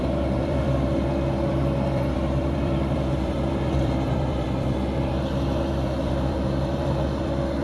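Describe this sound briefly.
Massey Ferguson 375 tractor's diesel engine running steadily under load as it pulls and drives a rotavator tilling the soil.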